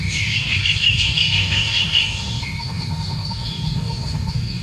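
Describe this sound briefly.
Wild birds singing outdoors.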